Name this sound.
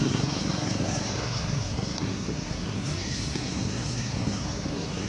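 ambient noise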